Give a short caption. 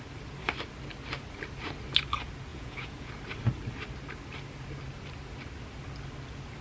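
Crisp bites and chewing of apple slices spread with peanut butter, a scatter of short crunches over a low steady hum.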